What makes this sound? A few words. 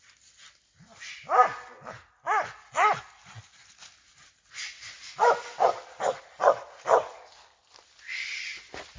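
dog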